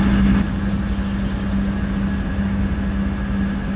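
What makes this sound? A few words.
electric motor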